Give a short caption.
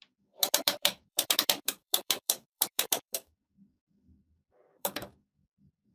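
Small magnetic balls clicking as blocks and rows of them are snapped onto a magnetic-ball structure, in quick runs of sharp clicks with short silent gaps between runs.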